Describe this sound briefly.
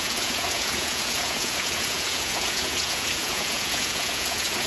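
Steady rain: an even, continuous hiss of falling rain with many small individual drops ticking through it.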